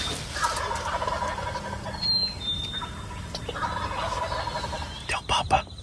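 Wild turkey gobbler gobbling, two long rattling gobbles, about half a second in and again about three and a half seconds in, with a few thin high bird whistles.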